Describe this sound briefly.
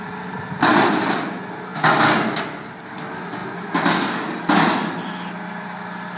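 Garbage truck working down the street.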